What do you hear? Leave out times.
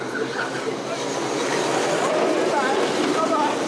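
Small electric drift kart driving and sliding on asphalt, with voices in the background.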